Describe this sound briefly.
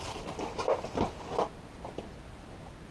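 Metal clicks and knocks of a folding hex key set turning a bolt on an ice auger.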